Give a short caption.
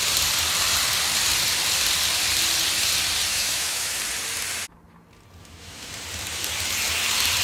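Kato N-scale Amtrak Amfleet passenger cars rolling on track behind an ACS-64 locomotive: a steady rushing hiss of small metal wheels on the rails, swelling and easing as the cars pass close.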